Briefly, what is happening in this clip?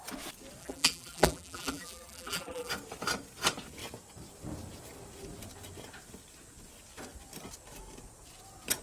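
Rusty steel tricycle parts being worked apart by hand: pliers and metal pieces clicking, tapping and clinking, with a couple of short stretches of scraping and rubbing.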